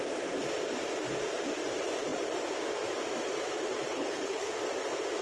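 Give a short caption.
Cooling fans of a row of 230 W 7R moving-head beam lights running together: a steady, even rush of air with no breaks or changes.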